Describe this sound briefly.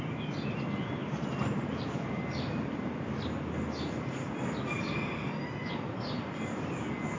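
Outdoor garden ambience: small birds chirping with short, scattered high calls over a steady low background rumble.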